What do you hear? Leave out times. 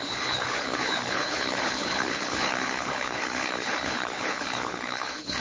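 Electric 700-size RC helicopter flying low, its main rotor blades spinning at about 2040 rpm headspeed and buzzing loudly under a steady high whine. The sound swells and fades, rising and falling in pitch as it passes close and swings through manoeuvres.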